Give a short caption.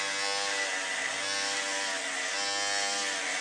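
Electric hair clippers buzzing steadily.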